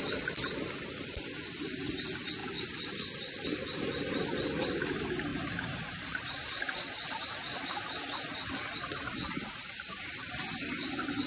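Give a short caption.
Forest insects chirping in a steady high-pitched chorus, with a fainter pulsing trill just beneath it. A few sharp clicks or snaps break in.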